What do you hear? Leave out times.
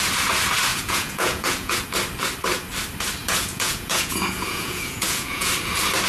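Silvertip badger shaving brush working lather over a stubbly face: a soft, scratchy swishing.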